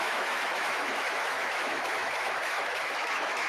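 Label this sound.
crowd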